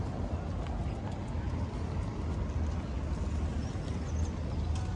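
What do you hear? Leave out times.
Outdoor street ambience.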